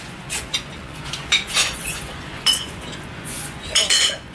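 Spoons and dishes clinking during a meal: several light, sharp clinks at irregular intervals, a few ringing briefly, with a busier cluster about four seconds in.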